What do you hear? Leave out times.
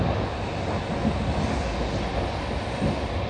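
Wheels of a moving LHB passenger coach running on the rails, heard from its open doorway.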